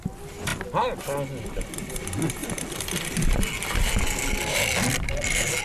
Restialp, Beiz mit Schützenübungsband
Übungsblatt zum Heranholen in der Alpbeiz in der Restialp, kein Schützen, jedoch Wanderer und .innen.
Ferden, Schweiz, July 2011